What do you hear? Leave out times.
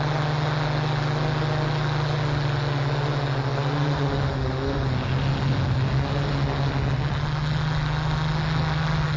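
Steady drone of the motor and propeller of the aircraft carrying the camera, heard from on board and mixed with rushing air.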